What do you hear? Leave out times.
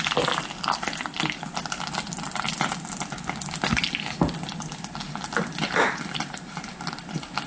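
A wooden spoon scooping saucy pasta out of a slow-cooker crock and onto a plate: faint squelches and scrapes with a few sharper taps scattered through.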